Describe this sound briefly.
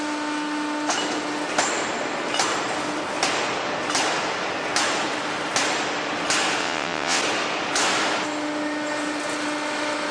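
Heavy industrial forging hammers striking red-hot steel, blow after blow over a steady machine hum.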